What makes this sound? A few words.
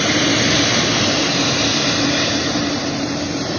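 airplane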